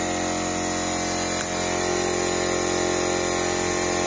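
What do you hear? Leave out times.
Portable air compressor running steadily, with the hiss of a spray gun spraying PU polish onto a wooden door.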